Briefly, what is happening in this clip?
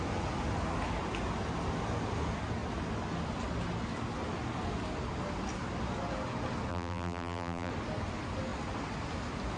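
City street ambience: a steady hum of road traffic, with indistinct voices of passers-by.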